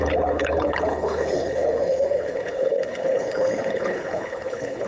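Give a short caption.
Underwater bubbling and gurgling of a scuba diver's exhaled air from the regulator, heard through the camera housing.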